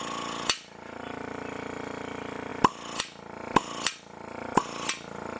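Vacuum pump running with a steady, pulsing hum while it holds 21 inches of vacuum on an exhaust valve port, the spring-less valve pulled shut by vacuum alone: the newly cut seat is sealing. Sharp clicks cut in, one just before half a second in, then in pairs about a second apart through the second half.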